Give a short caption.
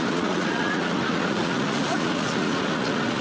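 A boat's engine running with a steady low hum while the boat motors.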